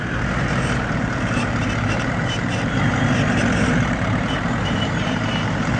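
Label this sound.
car engine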